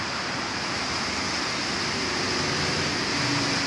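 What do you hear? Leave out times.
Steady bubbling and water noise from a home aquarium's air line and filter, with a person's voice underneath at times.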